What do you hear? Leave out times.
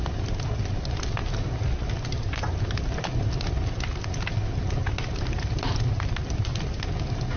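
Wood logs burning in a fireplace: a steady low rumble of flame with scattered crackles throughout and two sharper, louder pops.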